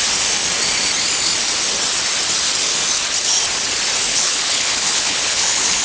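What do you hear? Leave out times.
Angle grinder grinding a steel rod.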